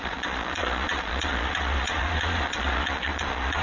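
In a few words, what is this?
turn signal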